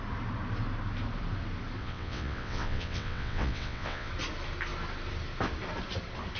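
A steady low rumble with irregular sharp clicks and knocks scattered through it, one louder knock near the end.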